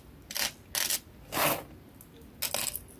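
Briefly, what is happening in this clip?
Small metal charms clinking and jingling on a mirrored tray as a hand spreads and drops them. The clinks come in irregular clusters of sharp ticks with short pauses between.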